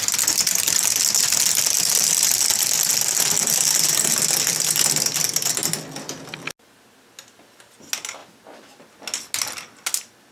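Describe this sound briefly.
K'nex ball machine.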